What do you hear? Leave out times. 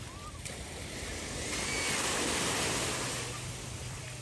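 Small waves breaking and washing up on a sandy shore.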